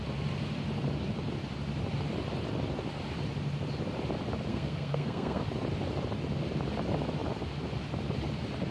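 Boat engine running with a steady low hum, under wind noise on the microphone and water washing along the hull.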